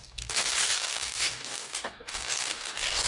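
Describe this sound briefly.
Plastic trading-card pack wrappers crinkling and rustling as they are handled, in uneven bursts.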